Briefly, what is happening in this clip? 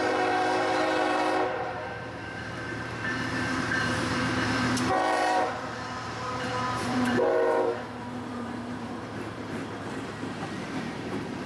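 Approaching Norfolk Southern freight locomotive sounding its horn in a series of blasts.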